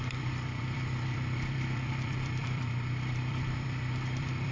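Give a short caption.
Quad bike engine running steadily under way on a dirt track.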